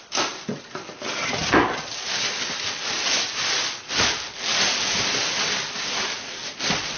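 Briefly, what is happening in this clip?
Crinkling and rustling of a plastic bag lining a cardboard box as hands dig through it.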